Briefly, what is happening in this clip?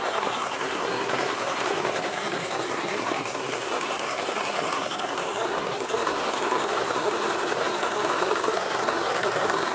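The small single-cylinder diesel engine of a drum concrete mixer runs steadily while the mixer drum turns.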